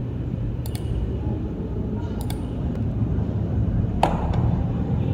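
Computer mouse clicking a few times, the loudest click about three and a half seconds in, over a faint low room hum.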